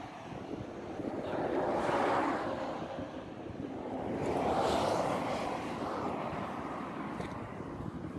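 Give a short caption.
Highway traffic.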